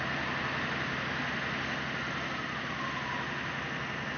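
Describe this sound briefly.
Fire engine's diesel engine idling steadily: a constant low hum with an even higher-pitched whine over it.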